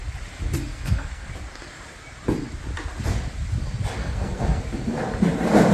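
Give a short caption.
Wind buffeting a phone's microphone.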